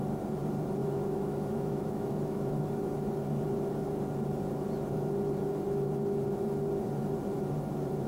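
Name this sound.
hum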